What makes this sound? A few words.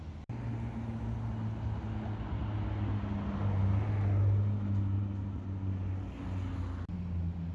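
car engine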